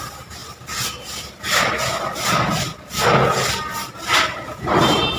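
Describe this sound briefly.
A hand tool rubbing and scraping against a plastered ceiling in short, irregular strokes, with a faint steady high whine underneath.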